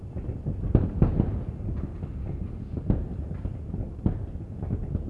Lange Str., Hamm, Germany - first day of year
Nordrhein-Westfalen, Deutschland, 1 January 2015